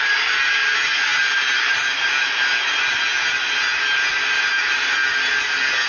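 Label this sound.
angle grinder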